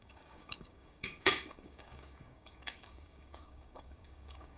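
Metal fork clicking against a plate a few times, the loudest about one and a half seconds in.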